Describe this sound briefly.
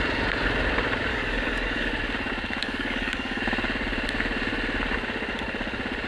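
Yamaha XT600 single-cylinder engine running on a gravel track descent, with the rumble of the tyres on gravel and frequent sharp clicks and knocks from stones and the bumpy surface.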